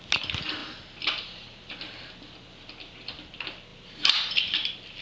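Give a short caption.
Hard plastic toy figure parts clicking and clattering as they are bent, opened and set down on a wooden table: scattered sharp clicks.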